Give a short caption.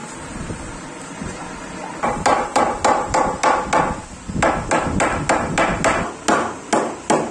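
Steel hammer striking a hardwood door-frame piece to knock a curved section and a straight rail together at their joint.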